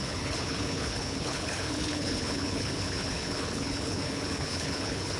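Water trickling steadily under a constant high-pitched whine.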